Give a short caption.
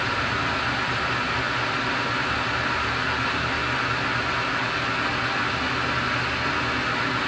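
Tormach 15L slant-bed CNC lathe running with its spindle turning: a steady whir and hiss that does not change.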